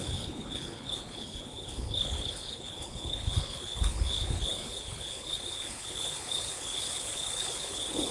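Crickets chirping in a steady, pulsing high trill. The tail of a thunder rumble dies away at the start, and a low rumble builds again near the end.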